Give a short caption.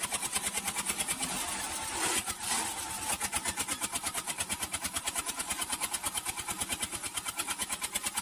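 Small engines of homemade miniature tractors running.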